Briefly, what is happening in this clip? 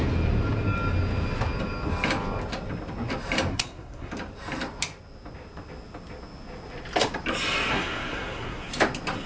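Trieste–Opicina tramcar heard from inside, rumbling along the rails with clicks over the rail joints.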